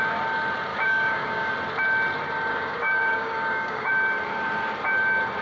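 Level-crossing warning bell ringing about once a second, each ding holding a steady tone until the next. Underneath, a GM G22 diesel locomotive runs low as it pulls a passenger train slowly away.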